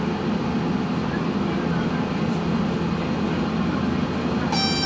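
Tosaden streetcar running, a steady low rumble heard from the front of the car. A short tone sounds briefly near the end.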